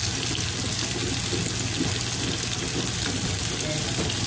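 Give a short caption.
Tofu cubes frying in hot oil in a wok: a steady sizzle with fine crackling, the tofu already golden and crisp.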